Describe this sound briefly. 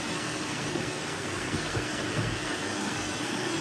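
Several robot vacuum cleaners running together on a mattress: a steady mechanical hum of motors and brushes.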